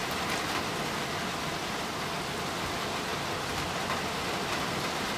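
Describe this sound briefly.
Steady rain falling: an even hiss without breaks, with a few sharper ticks now and then.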